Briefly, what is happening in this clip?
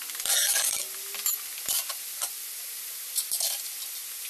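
Sharp clanks and knocks of steel pieces and clamps being set on a steel welding table.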